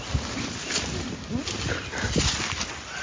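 Rustling and irregular knocks and thumps of handling and movement as a person in a leafy camouflage suit moves while holding a shot wild turkey.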